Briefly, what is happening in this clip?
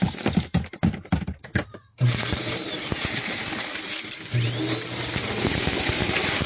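PowerForce upright vacuum running over carpet, sucking up a glitter-and-bead mix that clatters through it under a steady whine.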